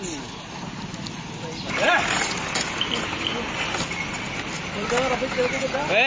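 Men's voices calling out, with one short loud shout about two seconds in, over steady street background; a horse's hooves step on asphalt as a rider mounts her.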